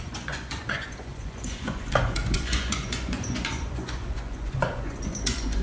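A small dog's claws clicking irregularly on timber floorboards as it moves about, nose down, searching for a scent.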